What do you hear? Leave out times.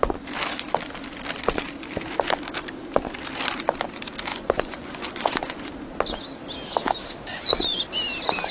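Glass bottle rolling and knocking over cobblestones.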